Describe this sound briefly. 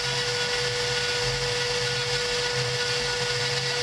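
CNC router spindle running with a steady whine while its V-bit engraves a design into a 3 mm cardboard sheet.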